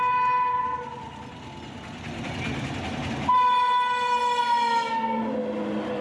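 Indian Railways electric locomotive sounding its horn as it approaches. One blast ends about a second in, and a second blast starts about three and a half seconds in, its pitch dropping as the engine passes close by. Beneath it the rumble and clatter of the wheels and coaches on the track grows and continues as the coaches roll past.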